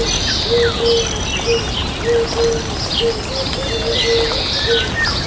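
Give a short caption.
Birds chirping over a steady rush of running water, a nature-ambience bed.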